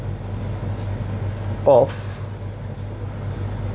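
Steady low hum of room noise under the light scratch of a felt-tip marker writing on paper, with one spoken word about two seconds in.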